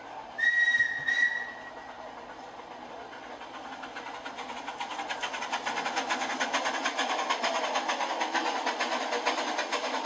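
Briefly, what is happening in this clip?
Sound decoder of an HO-scale model steam locomotive playing through its small onboard speaker.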